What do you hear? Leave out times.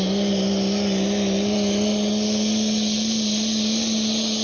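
Dodge Ram diesel pickup engines held at high, nearly steady revs under full load while pulling a weight sled, the pitch wavering slightly.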